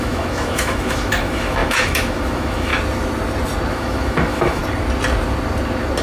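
Scattered light clicks and knocks of parts and a cordless drill being handled on a replica gun, the loudest a pair of knocks about two-thirds of the way in, over a low steady hum.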